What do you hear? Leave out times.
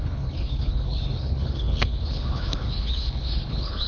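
Wild birds calling in park woodland.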